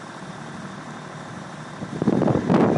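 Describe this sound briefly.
Small motor boat's engine running steadily at low cruising speed, broken now and then by louder rough bursts.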